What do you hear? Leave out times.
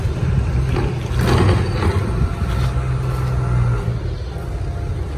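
Low, steady engine rumble from working machinery.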